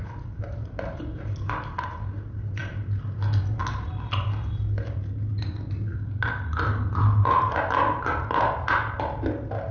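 Close-miked biting and chewing of a brittle slate pencil: scattered sharp snaps in the first half, then dense, louder crunching from about two-thirds of the way in.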